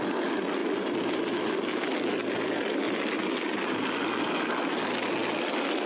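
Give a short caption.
Skateboard with wide cruiser wheels rolling along asphalt: a steady, even rolling noise that runs on without a break.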